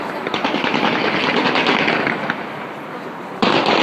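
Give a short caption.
Fireworks going off in a dense, rapid crackle of many small reports, like machine-gun fire.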